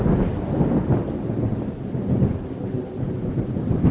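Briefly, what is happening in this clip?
Thunderstorm: rolling thunder over steady rain.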